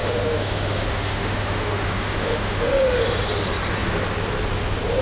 This recording was made using a Zoom H4N. The recorder was positioned on the jetty of the lake at Embercombe. Embercombe is one of the core rewilding sites in Devon Wildland, as well managing the land for nature it is a retreat centre. This recording is part of a series of recordings that will be taken across the landscape, Devon Wildland, to highlight the soundscape that wildlife experience and highlight any potential soundscape barriers that may effect connectivity for wildlife.